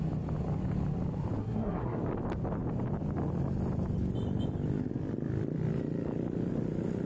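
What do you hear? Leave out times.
Yamaha motor scooter riding along in traffic: its small engine running steadily under way, with wind noise on the microphone and other motorcycles and cars around.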